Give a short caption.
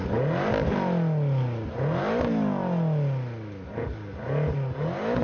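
BMW M6 Gran Coupé's 4.4-litre twin-turbo V8 revved again and again.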